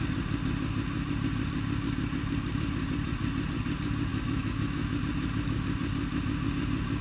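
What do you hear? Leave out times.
Motorcycle heard from the rider's seat.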